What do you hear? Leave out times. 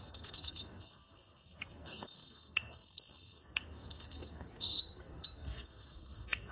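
Caged cucak songbirds singing.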